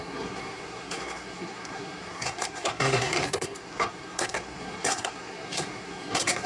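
Steel spoon scraping and knocking against a kadai while serving out mustard gravy: one stroke at the start, then about a dozen short scrapes and clinks from about two seconds in, over a steady low hum.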